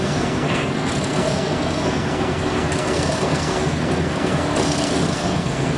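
Automatic hexagonal wire mesh weaving machine running, a steady mechanical din as it twists wire into hexagonal mesh.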